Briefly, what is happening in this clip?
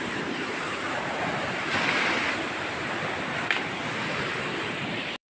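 Heavy surf breaking and washing against a concrete seawall, with wind on the microphone.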